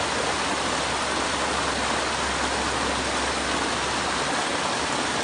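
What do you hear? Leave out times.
Stream water running and splashing over low rock cascades in a steady rush.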